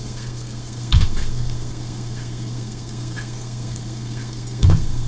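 Steady low electrical hum with faint hiss, and a few light clicks of computer mouse and keyboard. Two louder short thumps come about a second in and near the end.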